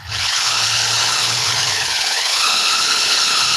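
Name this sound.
electric drill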